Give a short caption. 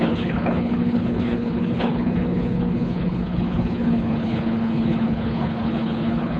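Excavator's diesel engine running steadily, heard from inside the cab.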